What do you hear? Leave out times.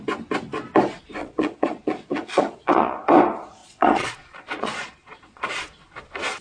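A cleaver chopping rolled noodle dough on a wooden board in quick strokes.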